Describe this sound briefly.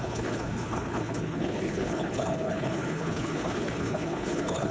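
Inside a city bus: the diesel engine runs steadily while the tyres rumble and rattle over cobblestones as the bus drives along.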